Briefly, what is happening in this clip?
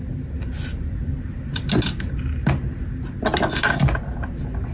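Fingers rubbing and working a coil of metal wire being wound by hand.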